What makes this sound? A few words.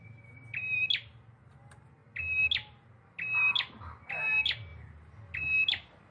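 prinia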